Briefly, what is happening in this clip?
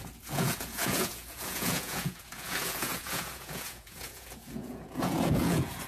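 Plastic stretch wrap crinkling and tearing as it is pulled and unwound off a cardboard box, in irregular crackling bursts.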